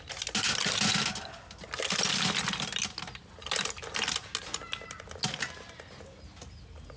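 Hot cooking water poured from a metal pot splashes into a stainless steel tray in two surges. Then, from about three and a half seconds in, boiled snail shells slide out and clatter onto the metal tray as rapid clicks.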